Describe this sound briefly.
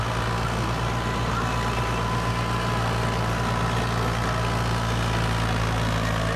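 Diesel farm tractor engine running steadily while pulling a loaded trolley, growing gradually louder as it approaches.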